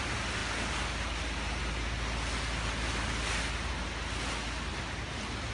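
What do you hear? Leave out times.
Steady rush of wind and water over a constant low drone, heard aboard a moving cruise boat.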